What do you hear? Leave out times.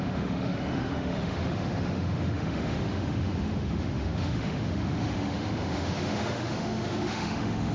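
Motorcycle and car engines in busy street traffic.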